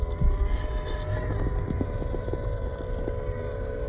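A scale RC crawler's small electric motor and gearbox whining steadily as it climbs, the pitch shifting a little partway through, with scattered light ticks from the tyres and chassis on rock. Low wind rumble on the microphone.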